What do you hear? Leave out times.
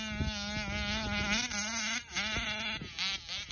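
Large-scale RC car's small two-stroke gas engine buzzing as it is driven, revving up and down again and again with its pitch rising and falling.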